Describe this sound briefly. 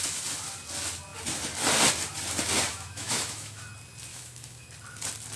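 Clear plastic bag rustling and crinkling as it is handled and squeezed around a load of cotton candy, in irregular bursts.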